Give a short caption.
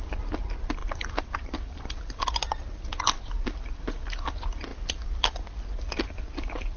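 Close-miked biting, chewing and crunching of ice cream bars, ending on a chocolate-and-nut-coated bar, with many short sharp crunches.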